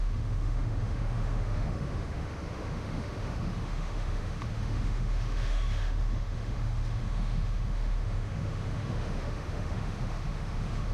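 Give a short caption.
Sport-fishing boat's engines running with a steady low drone, mixed with wind and rushing water noise.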